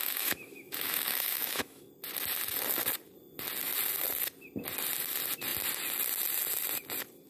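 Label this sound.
welding arc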